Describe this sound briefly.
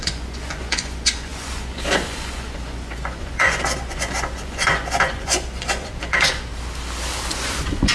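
A 3/8-inch drive ratchet clicking as 8 mm bolts are backed out of a Briggs & Stratton small engine's starter cover.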